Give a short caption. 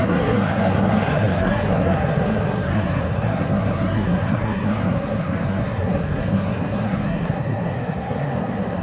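Airbus A380's four turbofan engines running as the airliner rolls out and taxis after landing.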